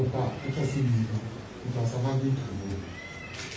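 Speech: a man speaking into a handheld microphone in phrases, pausing near the end.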